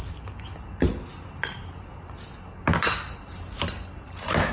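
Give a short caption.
Glass storage jars with wooden lids being handled and set down on a wooden tray: a dozen or so irregular knocks and clinks.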